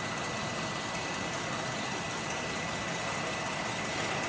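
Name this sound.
reversing alarm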